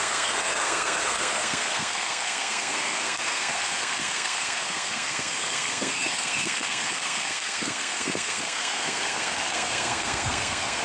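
Creek water running steadily, an even rushing hiss, with an occasional faint click.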